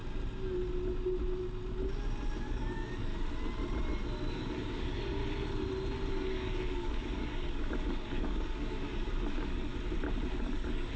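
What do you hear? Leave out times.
Claas Axion 850 tractor's six-cylinder diesel engine running steadily under way, heard close from outside the cab. Frequent small knocks and rattles come through as the tractor moves over the ground.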